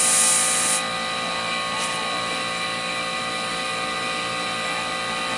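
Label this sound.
airbrush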